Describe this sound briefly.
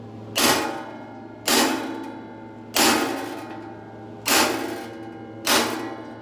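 Hammer blows on a rounded-end setting tool, driving a flute groove into thin sheet metal.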